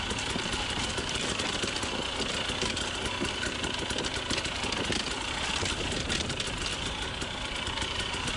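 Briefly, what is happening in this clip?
Husqvarna TE 250i two-stroke enduro motorcycle engine running at low revs while the bike is ridden along a dirt trail.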